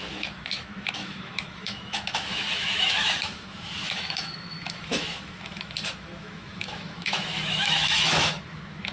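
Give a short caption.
The small high-speed electric motors and gears of a toy RC F1-style car whir as it drives, rising and easing with the throttle. A few sharp knocks come through.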